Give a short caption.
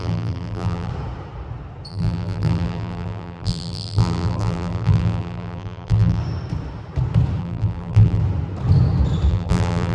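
Volleyballs being struck and bouncing on a wooden sports-hall floor, a steady run of irregular thuds. Short, high squeaks of court shoes on the boards come in here and there.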